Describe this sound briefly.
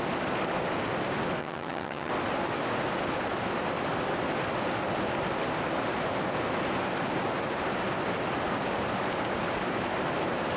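A fast, muddy river running over rapids and boulders, a steady unbroken rush of whitewater.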